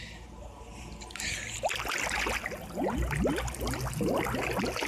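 Pool water gurgling and bubbling around a phone held under the surface. It is faint at first, then from about one and a half seconds in comes a dense run of bubbly gurgles and sloshes.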